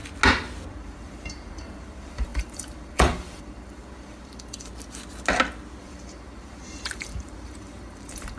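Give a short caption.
Raw chicken breasts and utensils being handled against a glass baking dish and a stainless steel bowl: a few sharp clicks and knocks at irregular intervals.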